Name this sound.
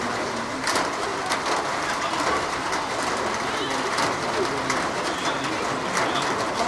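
voices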